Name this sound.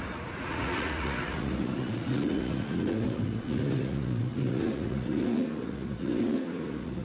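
car exhaust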